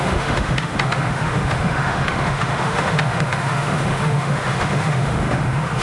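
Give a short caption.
Miniature steam locomotive running along its track, a steady loud rumble with fine ticking, heard from right behind the engine.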